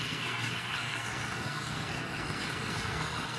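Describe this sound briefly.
Tractor engines working under load with a trailed forage harvester chopping and blowing grass into a trailer.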